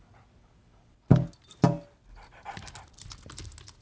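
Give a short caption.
A dog's collar tags jingling as it moves about.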